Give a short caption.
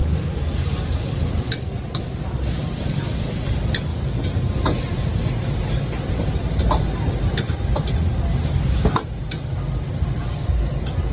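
Vegetables and noodles sizzling in a wok as they are stir-fried over a gas burner.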